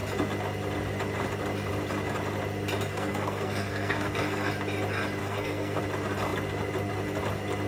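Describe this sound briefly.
Hoover front-loading washing machine tumbling its drum in a cotton 40 °C main wash: a steady motor hum with wet laundry and water sloshing and patting inside, the water deeper with the Aqua Plus option.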